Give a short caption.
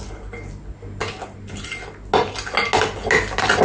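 Metal spoon stirring and scraping round a glass bowl, mixing yogurt and tandoori masala spice into a thick paste.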